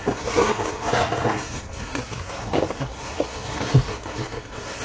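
Diamond painting canvas in its plastic film rustling and crinkling as hands roll it up tightly, with a few sharp ticks.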